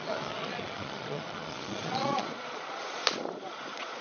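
Spectators chatting at a baseball game, with one sharp crack about three seconds in as the batter swings at the pitch.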